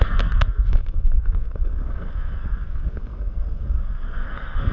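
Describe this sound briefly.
Wind rushing over a GoPro Hero 3's microphone in paragliding flight: a steady low buffeting rumble with a higher hiss that swells and fades several times, and a few scattered sharp knocks.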